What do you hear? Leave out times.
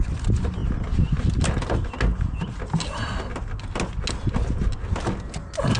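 Rubber dust boot being worked onto the back of a van headlight by hand: a run of small clicks and knocks with a few short rubbery squeaks.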